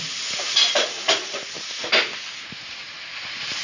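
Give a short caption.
LG front-loading washing machine mid-wash.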